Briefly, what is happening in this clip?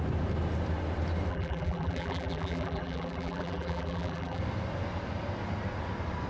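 Virginia Railway Express commuter train pulling away along the platform: a steady rumble of wheels on rail with a low engine hum from its diesel locomotive.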